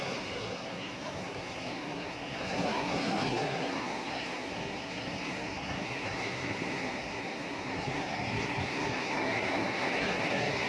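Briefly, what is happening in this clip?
Sea surf breaking and washing up a dark gravel beach.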